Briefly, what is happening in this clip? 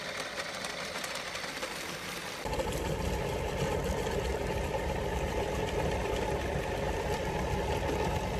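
Motor-driven cast-iron meat grinder running steadily.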